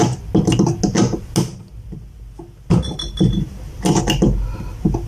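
Pliers clicking and scraping against the metal retaining tabs of a picture frame as they are pressed down over the hardboard backing. A quick run of sharp clicks over about two seconds, a pause, then two shorter clusters.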